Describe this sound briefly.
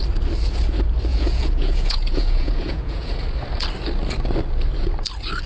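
Thick, snow-like frost inside a chest freezer being dug into and scraped by a gloved hand: crisp crunching and crackling.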